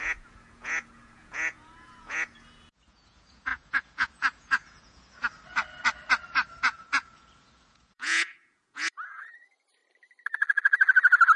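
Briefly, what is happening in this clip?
A mallard hen quacking in quick runs of short quacks.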